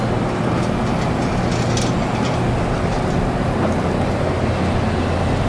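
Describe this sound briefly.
Large excavator's diesel engine running steadily.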